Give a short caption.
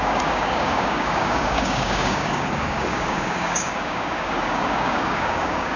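Road traffic: a steady stream of cars going past.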